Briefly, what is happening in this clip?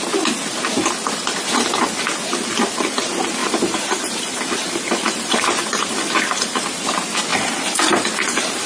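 A person chewing close to the microphone: a steady run of small clicks and crunches.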